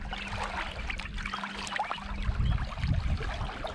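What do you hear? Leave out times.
River water sloshing and splashing right at the water's surface as people wade through it, with many small irregular splashes and a faint steady hum underneath.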